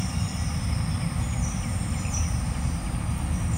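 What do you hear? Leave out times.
Outdoor ambience.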